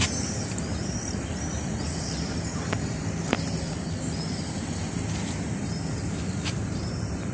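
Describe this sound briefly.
Ducks on a pond quacking now and then over a steady outdoor hum.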